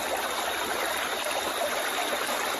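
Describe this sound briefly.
River water flowing in a steady rush.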